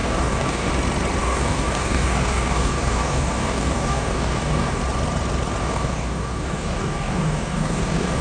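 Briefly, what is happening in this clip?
1999 Daihatsu Hijet S200P kei truck's small three-cylinder engine idling steadily.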